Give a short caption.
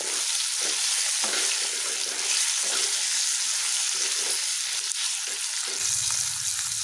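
Chicken pieces sizzling in hot oil in a nonstick wok, with a steady hiss throughout. A wooden spatula stirs and scrapes through them in irregular strokes.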